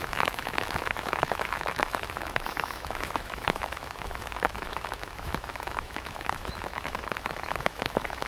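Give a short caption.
Rain falling on a jacket hood, recorded on a mobile phone held underneath it: a steady hiss with many sharp, irregular taps of drops striking the hood.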